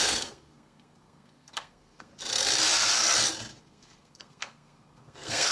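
Carriage of a Brother KH260 bulky knitting machine slid back and forth across the needle bed. There are three passes, each a rush of noise lasting about a second and a half: one ends just under a second in, one comes in the middle, and one starts near the end. A couple of small clicks fall in the gaps. These are short rows in partial (holding) knitting, shaping the ear.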